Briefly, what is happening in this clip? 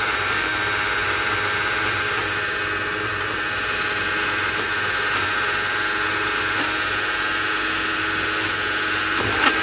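Electric blender running steadily as it purées ripe mango with Thai ginger, lemongrass and the other sauce ingredients.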